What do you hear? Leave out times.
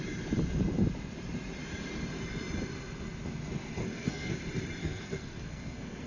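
Double-decker passenger coaches rolling past on the rails, a steady low rumble of wheels on track.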